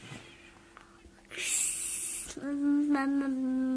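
A short breathy hiss, then a long hum on one steady note, dipping slightly in pitch near the end.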